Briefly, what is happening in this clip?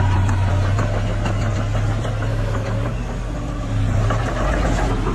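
Small crawler bulldozer's diesel engine running under load as it pushes soil, with a dense clatter, its note and loudness shifting a few times as the load changes.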